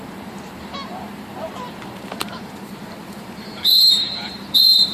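Two short, shrill, high-pitched signal blasts about a second apart near the end, over a steady low hum.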